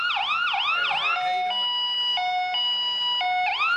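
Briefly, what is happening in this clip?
Several fire-apparatus sirens sound at once.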